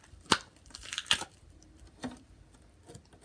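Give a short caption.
Floam, slime packed with tiny foam beads, squeezed, pulled apart and pressed by hand: irregular crunchy crackles and sharp pops.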